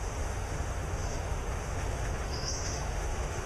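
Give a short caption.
Steady soft trickle of a shallow tidal creek running over gravel, over a low rumble.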